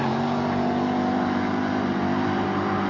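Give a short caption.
Drag-race car engines at full throttle as the cars launch and pull away down the strip.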